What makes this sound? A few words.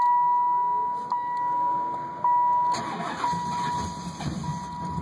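car engine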